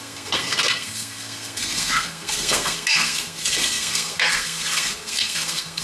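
Wooden spoon stirring sliced carrots in a slow cooker crock, scraping and knocking against the sides in irregular strokes every half second or so.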